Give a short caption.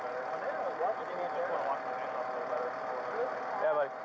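Steady hum of an idling vehicle engine.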